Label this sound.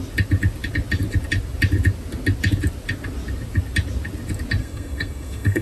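lock pins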